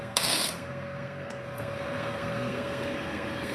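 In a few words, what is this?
welding arc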